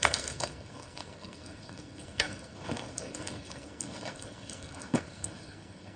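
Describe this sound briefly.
Crispy batter on deep-fried eggplant crackling faintly as fingers tear and pull the pieces apart. It comes as scattered small crunches and ticks.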